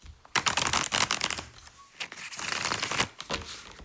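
A tarot deck riffle-shuffled by hand in two bursts of rapid card flicks, the first about half a second in and the second around two seconds in, with a few softer card taps near the end.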